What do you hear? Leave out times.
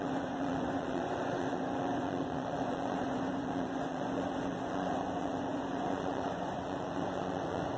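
Tugboat's diesel engines running hard under load as the tug pushes its propeller wash and holds a towline to a tanker: a loud, steady drone with a humming tone.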